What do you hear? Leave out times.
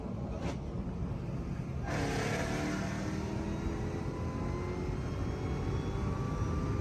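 Dodge Hellcat's supercharged 6.2-litre V8 heard from inside the cabin at highway speed, its exhaust freshly repaired with a missing screw replaced.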